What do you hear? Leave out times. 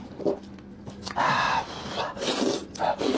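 Close-miked eating.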